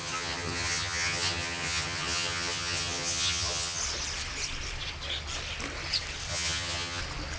Novigrad, Croatia - under pine trees, birds